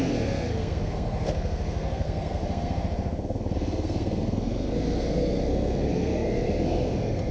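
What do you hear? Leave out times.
Honda CRF250L's single-cylinder four-stroke engine running steadily under way, its pitch easing down and rising again a few times as the throttle is worked.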